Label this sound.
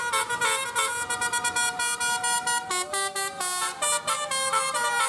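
bus horn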